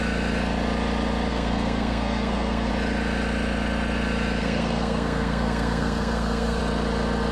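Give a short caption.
Exmark stand-on lawn mower engine running steadily.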